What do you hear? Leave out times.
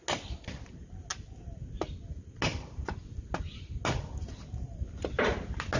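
Heavy cleaver-style chopper with an SK85 steel blade chopping into a thin green tree stem.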